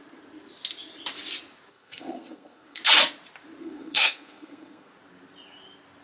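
Duct tape being pulled off the roll in short rips, the two loudest about a second apart, with handling noises in between. Faint bird chirps near the end.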